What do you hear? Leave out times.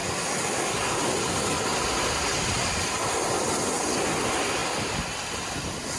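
Sea waves breaking and washing up a shell-and-pebble beach.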